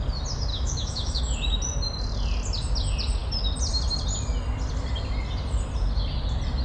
Av. Gabriel Fauré, Forest, Belgique - Parc Duden end of the day
About this place, I heard it was part of "Forêt de soignes" in the past (a big forest located in the south/south east of brussels). With time this parc became an enclave but offers an refuge for human and non-human. We are located higer than the rest of the city that we can have a good visual and sonique perception of it. We are surrounded by big old beech, and overhang a bowl, the rare leaves are found on small trees below, I'm asking me what will become this acoustic later.
31 March 2022, 20:16